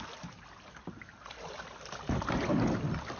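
Plastic sit-on-top kayak coming in to a stony river bank: light paddle splashes and drips, then a louder, rough scrape and bump of the hull grounding on the rocks about two seconds in.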